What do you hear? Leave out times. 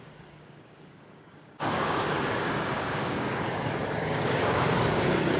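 Street traffic noise.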